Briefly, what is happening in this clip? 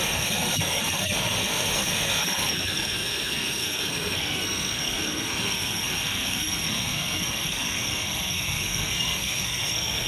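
Panavia Tornado's Rolls-Royce RB199 turbofan engines running on the ground, a steady jet rush with a high-pitched whine.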